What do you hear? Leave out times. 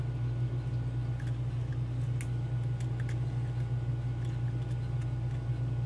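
A steady low hum, with a few faint, scattered clicks of a pick and tension wrench working the pins of a Mul-T-Lock Junior cylinder.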